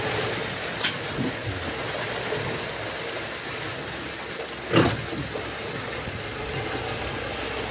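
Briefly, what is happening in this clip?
Fishing boat under way: its engine running steadily, rising in pitch as the boat speeds up, over the rush of water and wind.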